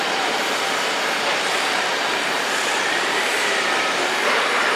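1960 Demag portal crane travelling along its rail gantry: a steady noise of steel wheels running on the rails, with faint drawn-out squealing tones over it.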